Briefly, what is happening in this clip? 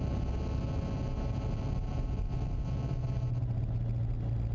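Car engine and tyre noise heard from inside the cabin while driving, a steady low drone that rises and falls slightly with engine speed.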